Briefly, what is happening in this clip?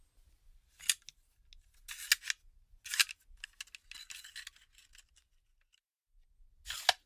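Firearm magazine being handled.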